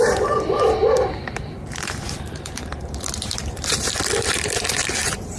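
Plastic wax melt packaging crinkling as it is handled and opened, in bursts near the start, about two seconds in, and again from about three to five seconds in.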